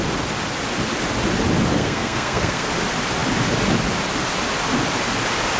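Steady, loud rushing noise like heavy rain, with low rumbling swells every couple of seconds.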